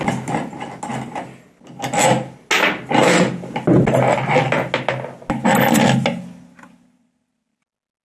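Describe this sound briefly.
Metal scraping, rubbing and clinking of hand-tool work on a washing machine's drum shaft and its bolt.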